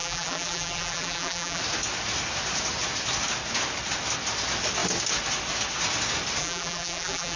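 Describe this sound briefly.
Small metal carburetor parts clicking and tapping on a steel workbench as a carburetor is handled by hand, over a steady hiss.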